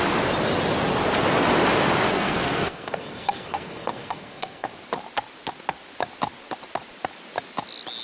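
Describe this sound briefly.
Layered countryside ambience.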